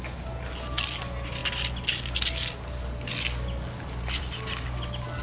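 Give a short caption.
Sika deer nibbling and crunching a cracker off paving stones, in short irregular crackles, over a steady low hum.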